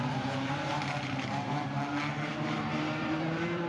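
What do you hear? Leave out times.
Several banger racing cars' engines running together, loud and continuous, their pitches rising and falling as the cars accelerate and ease off around the dirt oval.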